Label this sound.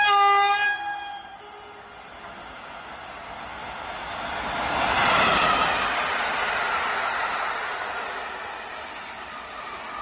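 train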